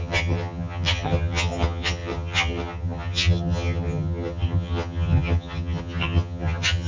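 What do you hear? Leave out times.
Close-miked mouth sounds of a person biting and chewing food.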